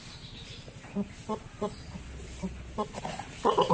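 A series of short, pitched farmyard animal calls, a few spaced apart from about a second in, then a louder quick run of calls near the end.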